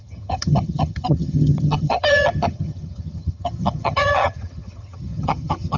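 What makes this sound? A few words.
rooster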